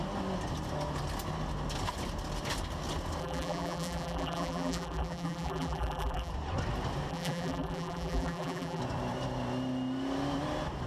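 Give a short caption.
Race car engine heard from inside the stripped cabin, revving up and down as the car is driven hard through the gears on a dirt track.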